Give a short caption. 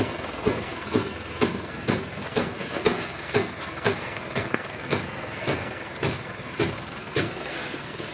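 A machine running.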